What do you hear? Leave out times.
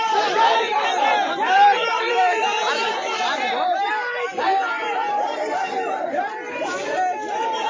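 A crowd of men shouting and talking over one another at once, a steady, unbroken din of many voices during a shoving match between protesters and police.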